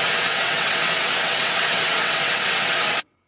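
Homemade 2x72 belt grinder running: a steady, loud hiss of the belt over its wheels with a faint hum under it. It cuts off abruptly about three seconds in.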